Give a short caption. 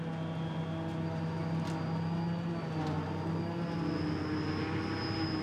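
Fendt 820 tractor working hard to drive a trailed JF 1100 forage harvester that is chopping grass and blowing it into a trailer running alongside, with a steady high whine from the machinery over the engine.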